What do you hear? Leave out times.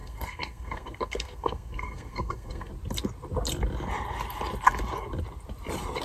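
A person chewing a mouthful of Whopper burger with lettuce, bacon and cheese, faint, with small irregular clicks.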